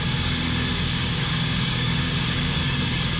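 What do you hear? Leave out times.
SportCruiser light aircraft's piston engine and propeller running at a steady, unchanging drone in flight, heard from on board.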